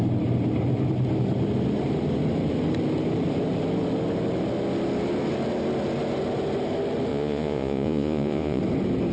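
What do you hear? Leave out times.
Dirt-track race car engine heard from inside the cockpit, running loud, its revs rising and falling several times as it laps the track, with the other race cars' engines around it.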